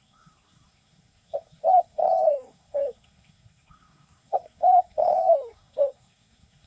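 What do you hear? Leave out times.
Spotted dove cooing.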